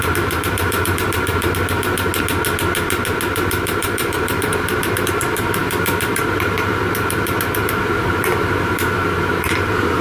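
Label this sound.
electrical circuit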